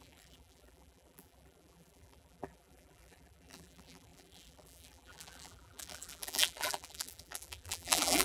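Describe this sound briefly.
A foil trading-card pack wrapper being torn open and crinkled by gloved hands.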